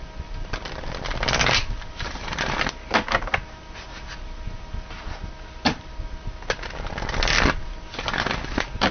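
A tarot deck being shuffled by hand: several swishing shuffles, loudest about one and a half seconds in and again near the end, with a couple of sharp taps of the cards between them.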